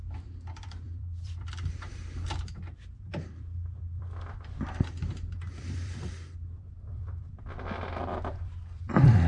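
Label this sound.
ratchet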